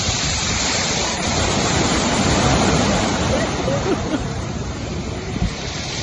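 Sea surf washing and churning in the shallows, a steady rush of water noise that swells a little midway, with faint distant voices of bathers.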